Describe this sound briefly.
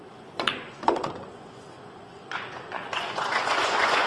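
Pool cue striking the cue ball.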